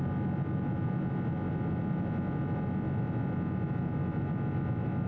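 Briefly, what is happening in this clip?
Steady cabin noise inside a Boeing 777-300ER climbing after takeoff: the rush of its GE90 turbofan engines and the airflow past the fuselage, with several steady high tones over it.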